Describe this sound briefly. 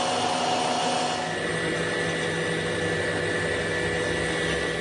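Workshop machinery running steadily: a motor's hum and whine over a noisy wash. Its pitch and tone shift abruptly several times.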